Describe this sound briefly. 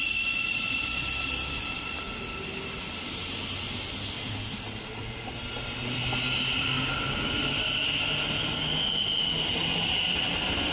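Great Northern electric multiple-unit train pulling away from the platform at close range.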